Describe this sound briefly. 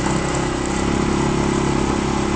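ATV engine running steadily under way.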